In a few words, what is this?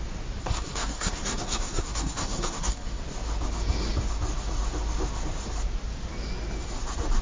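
charcoal on paper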